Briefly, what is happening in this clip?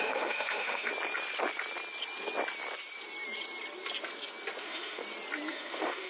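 Small rotary engraving tool working wood.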